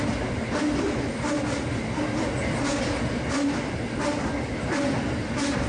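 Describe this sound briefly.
A freight train's open-top wagons rolling past at speed: a steady wheel-on-rail rumble with frequent sharp clicks and clacks from the wheels.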